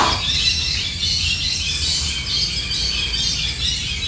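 Outdoor garden ambience: many short, high chirps and twitters keep up over a steady low hum, with a brief burst of noise right at the start.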